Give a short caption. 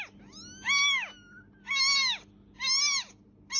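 A very young kitten mewing over and over.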